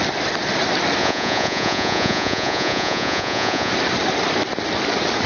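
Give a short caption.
Steady, loud rushing of water, an even hiss with no pitch that holds without change.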